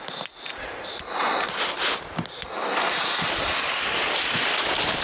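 Fuse of a hand-lit 5-inch fireworks display shell catching with a few sharp crackles, then hissing and fizzing steadily from about halfway through.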